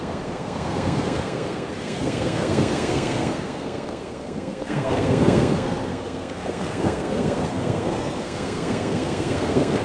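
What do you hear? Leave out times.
Ocean surf: waves washing in and drawing back, the rushing noise swelling and ebbing in several surges.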